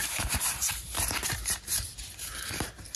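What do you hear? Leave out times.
Pokémon trading cards being flipped through by hand, each card slid off the stack with a light snap, making an irregular series of sharp clicks.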